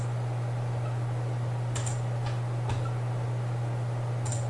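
Computer mouse clicking a handful of times, sharp single clicks spread through, over a steady low electrical hum.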